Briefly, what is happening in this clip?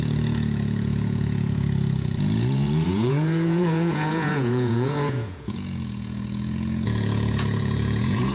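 Side-by-side UTV engine revving up and down over and over.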